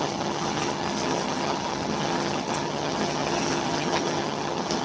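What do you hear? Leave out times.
Inside a Scania L94UB Wright Solar single-deck bus on the move: the steady drone of its rear-mounted Scania 9-litre five-cylinder diesel mixed with road and tyre noise, with occasional light rattles from the body and fittings.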